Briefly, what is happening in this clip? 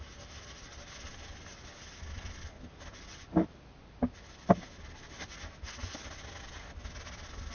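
A cloth rubbing back and forth over a veneered wooden board, wiping on wood dye or finish, with a few short knocks scattered through.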